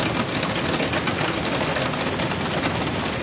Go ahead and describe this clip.
Soundscapes > Other
Rain under the Window
Sound of rain recorded from below a closed roof window
window, rain, storm, weather, raining, indoors, shower, cozy